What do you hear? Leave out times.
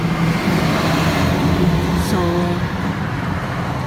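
A motor vehicle driving past on the road.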